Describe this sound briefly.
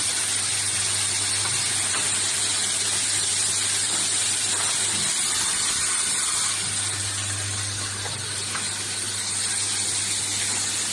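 Automatic two-head woodworking machine running through its cycle of cutting, drilling, glue spraying and setting threaded inserts.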